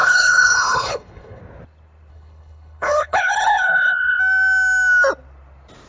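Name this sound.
rooster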